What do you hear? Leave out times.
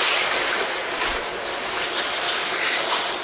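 Carom billiard balls rolling on the cloth and knocking together.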